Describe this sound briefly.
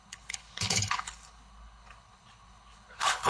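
A small hand screwdriver driving screws back into a laptop's chassis: bouts of fine clicking and rattling, with a few single sharp taps of the tool against the case.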